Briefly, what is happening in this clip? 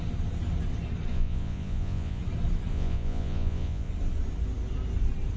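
Interior of a Volvo B7RLE single-deck bus on the move.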